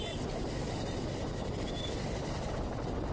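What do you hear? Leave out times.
Steady low wind rumble on the microphone of a phone carried on a moving motorbike, with the bike running and road noise underneath.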